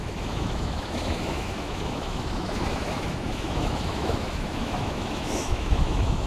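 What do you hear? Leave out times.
Small waves lapping and washing onto a rocky lakeshore, with wind gusting on the microphone.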